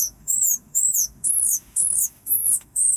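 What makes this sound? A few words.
squirrel call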